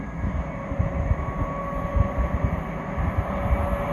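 Approaching train hauled by an ONCF E-1450 electric locomotive, heard in a railway tunnel as a low rumble that slowly grows louder, with a faint steady whine over it.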